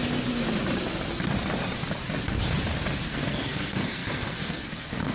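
Aerial fireworks shells bursting: a few sharp booms, the loudest about two seconds in, over steady background noise. A low hum fades out about half a second in.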